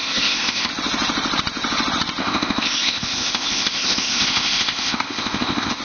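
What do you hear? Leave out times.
Single-cylinder stationary diesel engine running steadily, belt-driving a homemade table circular saw that rips planks of waru wood lengthwise. The high cutting noise swells and fades as the boards are pushed through the blade.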